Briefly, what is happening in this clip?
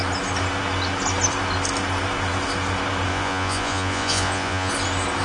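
Ambience of a hushed crowd in silent prayer: a steady hiss and low electrical hum.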